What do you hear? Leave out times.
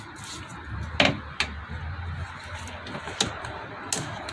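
Irregular sharp metal clicks and clinks, about a dozen, from a hand tool loosening and removing the screws of a windshield wiper motor, over a steady background hiss.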